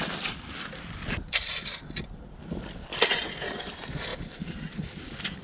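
Wellington boots squelching and a shovel scraping and crunching through wet mud and shingle, with a few sharp crunches, the loudest a little past the middle, over a low rumble of wind on the microphone.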